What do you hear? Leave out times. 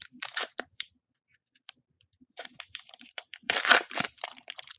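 A shiny foil trading-card pack wrapper being torn open and crinkled by hand. Short crackles come first.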